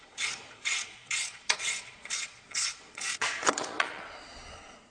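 A hand wrench working a nut loose on a tractor's hydraulic fitting bracket: a run of short metallic clicks and scrapes, about two a second, that tails off near the end.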